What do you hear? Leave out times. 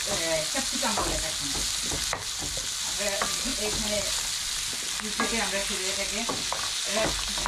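Diced boneless chicken and red onion frying in butter in a nonstick wok, with a steady sizzle, while a wooden spatula stirs and clicks against the pan many times.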